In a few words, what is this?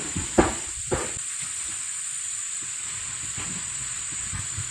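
hammer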